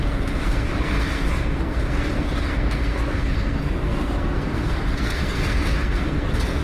Changhe Park, North Dist., Hsinchu City - wind and Leaves
in the Park, wind and Leaves, Dog, Binaural recordings, Sony PCM D100+ Soundman OKM II